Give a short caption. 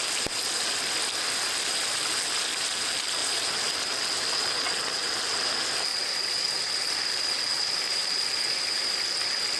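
Gopchang (intestines) sizzling and spitting in a lot of rendered fat on a cast-iron griddle over a gas camping stove, a loud steady hiss.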